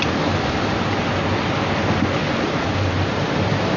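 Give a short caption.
Steady rain falling, a constant hiss of rain on the surfaces around.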